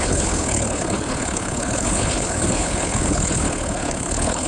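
Mahindra 585 DI XP Plus tractor's diesel engine running steadily under heavy load, pulling a fully loaded trolley up out of a sandy trench.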